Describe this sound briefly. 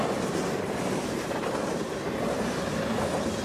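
Freight train of covered grain hopper cars rolling past at speed: a steady rumble of steel wheels on rail with rapid clickety-clack from the wheels.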